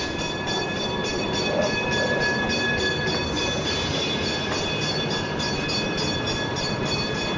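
Manitou and Pike's Peak cog railway railcar rolling past, with a steady high whine and an even clicking about four times a second.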